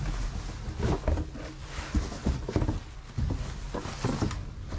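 Rummaging through a dumpster: irregular rustling of plastic bags and light knocks of discarded items being moved by hand.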